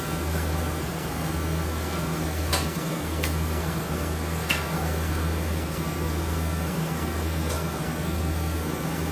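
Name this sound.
machine hum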